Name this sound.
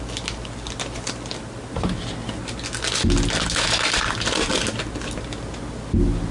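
card pack wrapper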